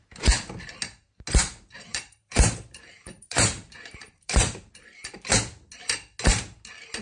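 Metal-on-metal strikes of a spring compressor's rod used as a slide hammer on a rusted, seized cone-shaped part of a Mini rear suspension trumpet held in a vise: nine sharp knocks about a second apart, with lighter clicks between them. The heated and quenched part does not come free.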